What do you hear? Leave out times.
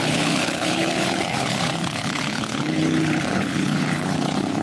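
Racing lawn mowers' small engines running hard as the pack passes, several engine notes overlapping and rising and falling in pitch.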